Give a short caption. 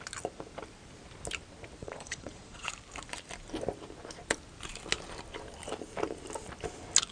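Close-miked biting and chewing of crunchy sauced chicken wings: irregular sharp crunches of the crisp breaded skin, some much louder than others, over steady chewing.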